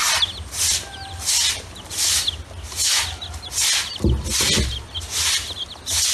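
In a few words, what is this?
chicks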